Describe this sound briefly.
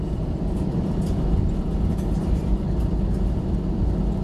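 Steady low rumble of an Airbus A321's engines and airframe heard inside the passenger cabin, with a faint steady hum, even in level throughout, and a few faint clicks.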